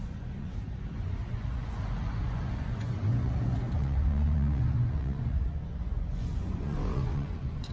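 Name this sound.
vehicle engine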